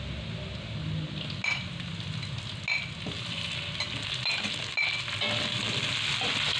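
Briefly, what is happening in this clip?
Sliced shallots sizzling in oil in a wok while being sautéed until fragrant, a metal spatula stirring and scraping with sharp clinks against the pan.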